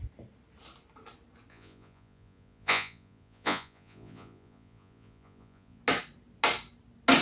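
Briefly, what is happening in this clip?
Hard plastic clicks, knocks and rattles of a large Lego model being handled and moved on a table: two longer rattles.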